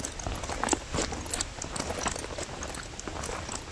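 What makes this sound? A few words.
crackling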